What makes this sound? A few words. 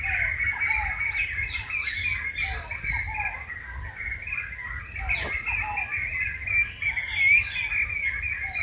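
bird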